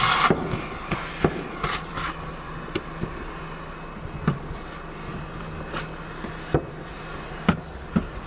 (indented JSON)
{
  "title": "Washing Car Service",
  "date": "2011-03-08 13:50:00",
  "description": "Inside a car being washed! Applied limiter.",
  "latitude": "41.40",
  "longitude": "2.13",
  "altitude": "129",
  "timezone": "Europe/Madrid"
}